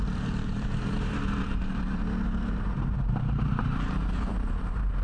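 A car driving, heard from inside the cabin: a steady low rumble of engine and road noise, with an engine drone through the first few seconds that drops in pitch about three seconds in.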